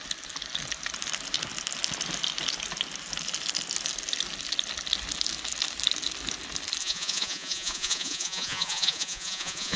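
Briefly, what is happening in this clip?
Two burger patties frying in a Trangia 27 frying pan: a steady sizzle full of small crackling pops.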